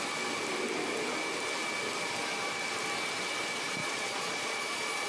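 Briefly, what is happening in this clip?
Welding equipment running: a steady hissing noise with a high, steady whine through it.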